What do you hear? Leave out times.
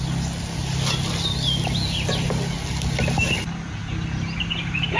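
Ring donuts frying in oil in a pan over a wood fire, a steady sizzle over a low rumble. In the later part, birds chirp with short calls.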